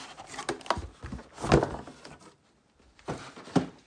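Cardboard box and packaging being handled as a laptop is lifted out of it: a handful of knocks, thuds and rubs, the loudest about one and a half seconds in.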